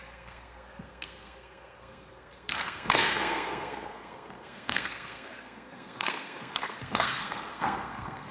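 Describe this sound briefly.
Ice hockey pucks being shot at a goalie: a string of sharp cracks from sticks striking pucks and pucks hitting pads and boards, each ringing out in a long echo through the rink.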